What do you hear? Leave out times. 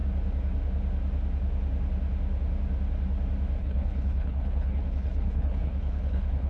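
Tadano 180G-5 crane's diesel engine running steadily while driving the hydraulics during a lift, heard from inside the operator's cab as a deep, even drone.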